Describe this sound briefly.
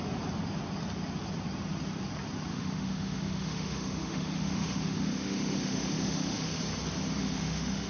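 Steady outdoor background noise: a continuous low rumble with hiss, with a few faint short high-pitched chirps scattered through it.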